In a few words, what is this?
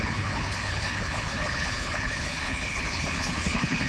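train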